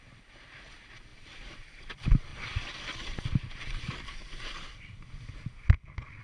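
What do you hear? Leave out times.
Snowboard scraping and hissing over packed snow in a run of turns, the noise swelling and fading with each turn.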